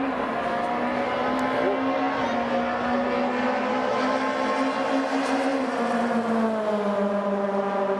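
Single-seater formula race car engine running at high revs as it passes on the circuit, a steady note whose pitch drops about six seconds in.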